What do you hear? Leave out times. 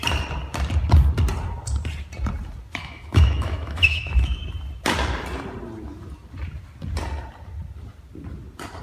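Badminton rallies in a large sports hall: sharp racket strikes on the shuttlecock, with players' footsteps thudding and shoes squeaking on the court floor, all echoing in the hall.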